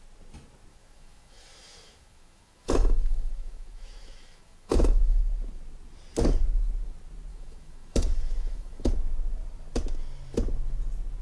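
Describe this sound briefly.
A painted canvas knocking against the plastic tub it sits in as it is tilted by hand.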